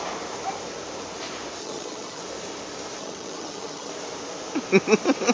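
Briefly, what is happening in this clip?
Hand-held sparklers fizzing with a steady hiss.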